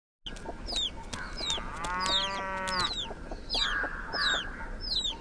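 Farmyard chickens with a rooster crowing once, about two seconds in, for about a second, over repeated short high chirps of small birds. The sound starts about half a second in, after silence.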